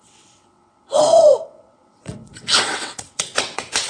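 A girl's short, excited squeal whose pitch arches up and falls, then breathy, excited laughing with a quick run of hand claps: her delighted reaction to drawing the pink marker she hoped for.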